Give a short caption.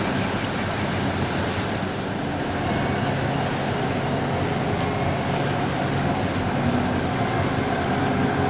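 Boat engine running steadily at the lakeshore.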